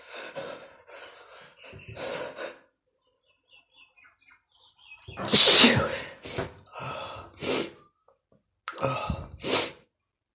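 A man's sneezing fit: a few gasping breaths, then a loud sneeze about five and a half seconds in, followed by several shorter sneezes.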